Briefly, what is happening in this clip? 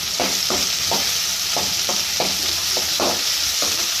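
Chopped onion and bottle gourd sizzling in hot oil in a metal kadhai, with a steel spoon scraping and tapping against the pan as the pieces are stirred.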